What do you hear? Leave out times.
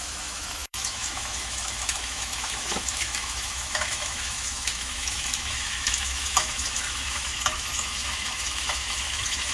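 Beef steaks and vegetables sizzling in a grill pan: a steady hiss with scattered pops and crackles.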